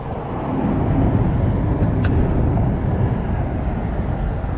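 Steady low rumble of traffic on a nearby highway bridge, with one sharp click a little over two seconds in.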